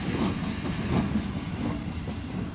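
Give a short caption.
ČD class 162 electric locomotive passing at close range, its wheels knocking over the rail joints with a clickety-clack over a steady low rumble.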